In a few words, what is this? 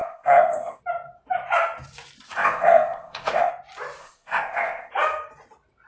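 dog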